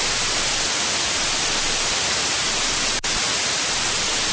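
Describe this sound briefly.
Steady hiss of static or white noise at an even level.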